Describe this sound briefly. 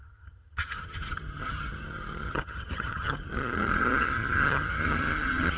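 Enduro dirt bike engine revving hard under load on a steep climb over leaf-covered forest ground, its pitch rising and falling with the throttle, with sharp knocks from the bike.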